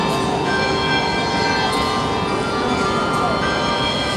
Oslo: The carillon in the Oslo City Hall’s bell tower.
Norge, August 2019